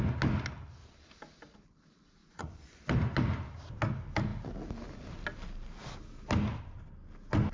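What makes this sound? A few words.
hammer and chisel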